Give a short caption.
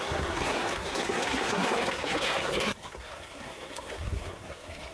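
Small sea waves washing and splashing around shoreline rocks.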